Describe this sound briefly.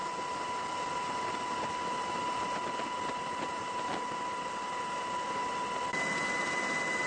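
Steady turbine and rotor noise of a UH-60 Black Hawk helicopter heard from aboard in flight, with a steady high whine over the rush.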